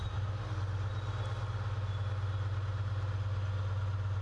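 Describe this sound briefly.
Freightliner Class 70 diesel locomotive with its GE PowerHaul V16 engine running in a steady low drone.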